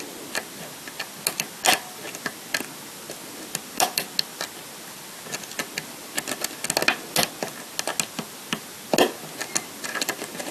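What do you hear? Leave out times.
Custom-pinned Yale euro cylinder lock being picked.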